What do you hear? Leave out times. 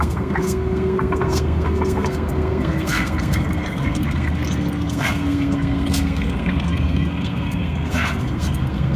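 Used engine oil dripping into a catch pan, a scatter of small sharp ticks, over a steady low hum.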